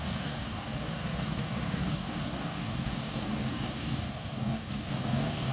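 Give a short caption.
Off-road 4x4 engines revving up and down as the vehicles push through a muddy water crossing.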